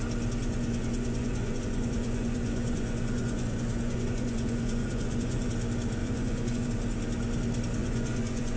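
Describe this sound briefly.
John Deere combine running steadily while harvesting soybeans, heard from inside the cab as a constant drone with a strong steady hum.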